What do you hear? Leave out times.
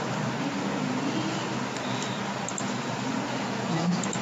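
A few sparse, sharp clicks of a computer mouse over a steady low hiss.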